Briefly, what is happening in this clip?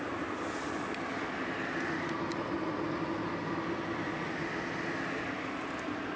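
Steady road and engine noise of a moving car, heard inside the cabin.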